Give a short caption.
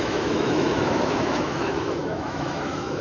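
Flame burning at the mouth of a large paper hot-air balloon, a steady rushing roar as it fills the envelope with hot air.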